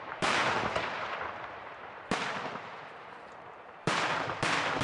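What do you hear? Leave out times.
Daytime aerial firework shells bursting in a rapid series of sharp bangs, each trailing off in a rumbling echo.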